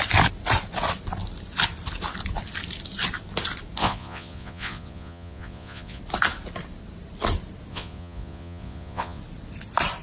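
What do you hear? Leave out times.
Glossy slime being pulled and squeezed out of plastic containers by hand.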